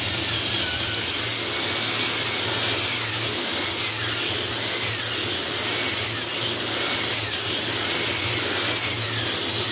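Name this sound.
angle grinder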